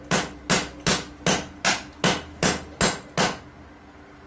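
Repeated hard blows smashing a USB Type-C charger cable against a tiled concrete floor: about ten sharp strikes, roughly two and a half a second, stopping about three and a half seconds in.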